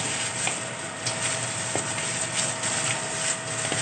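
A plastic-gloved hand mixing raw chicken wings in a stainless steel bowl: rustling and soft wet squishing with a few light clicks, over a faint steady whine.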